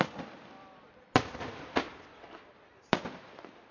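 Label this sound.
fireworks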